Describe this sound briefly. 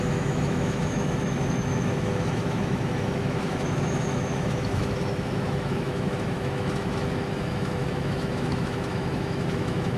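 Inside a Nissan Diesel Space Arrow RA coach cruising on an expressway: its inline-six turbo diesel and torque-converter automatic run with a steady low hum and road noise.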